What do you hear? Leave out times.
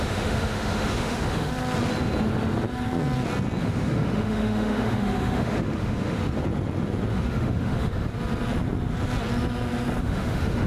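Storm X3 multirotor drone's electric motors and propellers humming steadily in flight, heard close up from the camera on its own frame. The buzz holds several tones at once that drift slightly in pitch as the drone climbs and manoeuvres.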